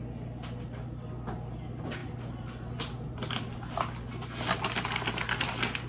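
Small handling noises of things being moved and worked at a stove: scattered clicks and taps over a steady low hum, with a quick run of crackling ticks a little before four and a half seconds in that lasts about a second and a half.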